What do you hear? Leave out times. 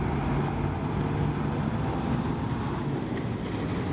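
City road traffic dominated by heavy diesel trucks, among them a KamAZ-53228 truck crane, running and moving off with cars passing.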